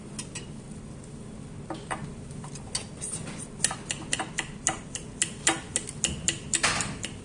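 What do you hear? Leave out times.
Aluminium foil crinkling and crackling as it is folded and pressed over the mouth of a glass Erlenmeyer flask.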